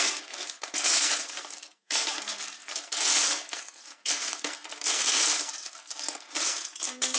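Loose Lego bricks clattering and rattling in a large plastic storage bin as hands dig and sift through the pile. It comes in repeated waves of loud clinking, with a brief pause a little after one and a half seconds in.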